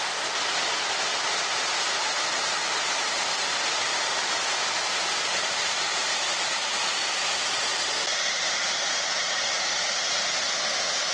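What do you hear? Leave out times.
Boeing 777-300ER's GE90-115B turbofan engines running at taxi power as the jet taxis close by: a steady jet hiss with a faint high whine over part of it.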